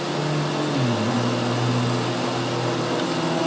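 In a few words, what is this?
machine hum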